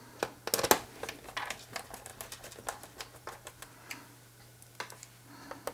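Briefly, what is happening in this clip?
Small Phillips screwdriver driving screws back into the bottom cover of a Gigabyte G5 KE laptop: irregular light clicks and scrapes of metal on the cover.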